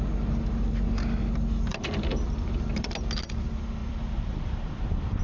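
Steady low rumble of an idling diesel engine, with a quick run of sharp metal clanks about two to three and a half seconds in as the reefer trailer's rear door lock handle and lock rod are worked.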